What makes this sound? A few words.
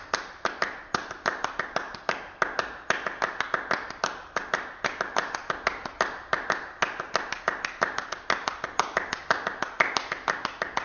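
clicking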